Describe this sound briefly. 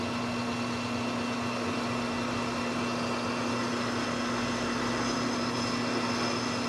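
Manual metal lathe running steadily with a hum while a radius insert plunge-cuts an undercut into a steel shoulder bolt.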